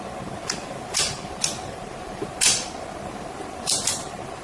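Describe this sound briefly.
Chrome magnetic rings snapping onto 17 mm steel balls as a magnetic ball-and-rod structure is assembled by hand.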